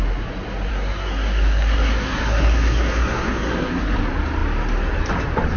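A road vehicle driving past in the street: a low engine rumble with tyre noise that swells about halfway through and fades near the end.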